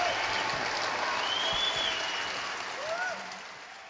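Large concert audience applauding and cheering, with a few sliding calls from the crowd. The applause fades out near the end.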